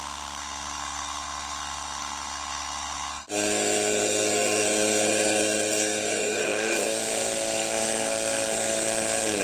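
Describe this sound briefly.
Small electric compressor of a windshield chip-repair kit running steadily, drawing a vacuum on the chip through the resin injector, with a few light clicks.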